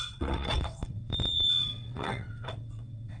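A metal lever door handle and latch clicking, then a brief high squeak as the door swings open.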